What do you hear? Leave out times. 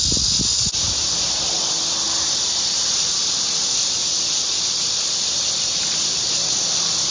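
Steady high-pitched chorus of insects buzzing in sunny trees, unchanging throughout.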